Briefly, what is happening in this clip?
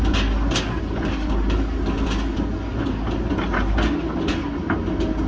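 JCB backhoe loader's diesel engine running steadily under load as the backhoe digs into the hillside soil, with scattered knocks and clatters from the bucket working through earth and stones.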